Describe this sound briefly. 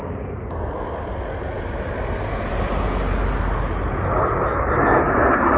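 Jet noise from a formation of Northrop F-5E Tiger II fighters, each with twin J85 turbojets, passing overhead.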